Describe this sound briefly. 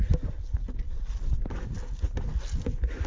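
Hands squeezing and mixing stuffing of breadcrumbs, diced salt pork and onion in a plastic bowl: a dense run of irregular thumps and crumbly scrunching, with a faint steady hum underneath.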